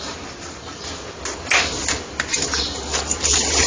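Scissors snipping through a thin sheet of warqa pastry: a few sharp snips, the loudest a little under two seconds in, followed by scattered lighter clicks and soft handling of the pastry.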